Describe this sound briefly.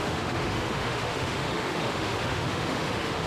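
Mountain stream rushing over boulders in small rapids: a steady, even rush of water.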